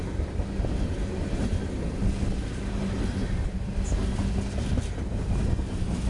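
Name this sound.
freight train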